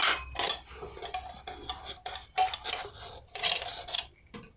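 A metal utensil scraping and rubbing around the inside of a dry calabash mate gourd in short, irregular strokes, with the sharpest scrape near the start. The strokes are spreading butter over the gourd's inner wall to seal its pores while curing it.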